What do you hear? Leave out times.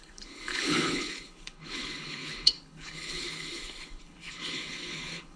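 A lemon half being juiced on a wooden citrus reamer.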